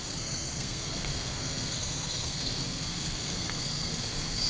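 Night ambience of crickets and other insects chirping steadily, with a few brief trilled chirps standing out near the middle.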